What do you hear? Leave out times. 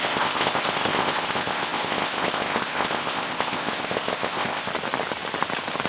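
Heavy rain falling steadily on a plastic tarp shelter, a dense, even patter of drops.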